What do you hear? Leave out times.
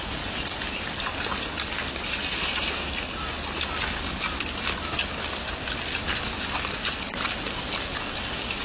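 Wild boar crunching maize kernels: scattered sharp clicks and cracks over a steady hiss.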